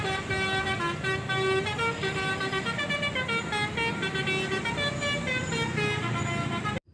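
A bus's multi-tone 'telolet' horn (Basuri type) playing a tune of held notes that step up and down in pitch. It cuts off suddenly near the end.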